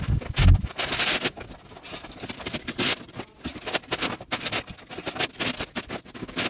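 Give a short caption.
Quick, dense patter of scraping, rustling and tapping from laying plastic underfloor heating pipe and pinning it to foil-faced insulation boards.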